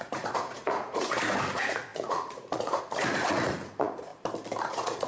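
Speed Stacks plastic sport-stacking cups being stacked and unstacked at speed on a stacking mat: a rapid, uneven run of light plastic clacks and taps in quick flurries.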